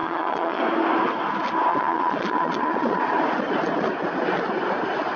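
Boeing KC-135 Stratotanker's four turbofan engines on landing approach: a steady jet rush with a faint high whine that swells about two seconds in.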